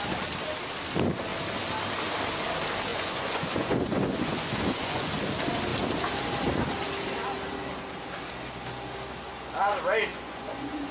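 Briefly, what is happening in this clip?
Strong squall wind and rain on a sailing catamaran at sea.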